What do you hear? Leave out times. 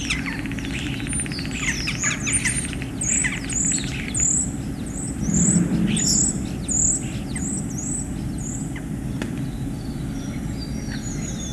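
Common starling singing: a long, varied run of clicks, rattles and quick whistles.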